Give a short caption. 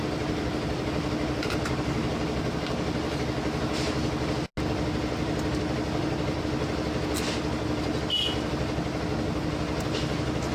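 A circuit board being handled and fitted back into an amplifier chassis: a few light clicks and knocks over a steady low background drone with a faint steady tone.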